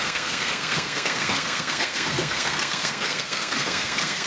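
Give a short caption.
Hail and rain pelting pavement and grass: a steady, dense rattle of countless small impacts.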